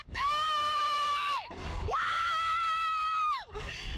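A rider on a Slingshot reverse-bungee ride screaming twice, each a long, high, held scream of over a second, with wind rushing on the microphone.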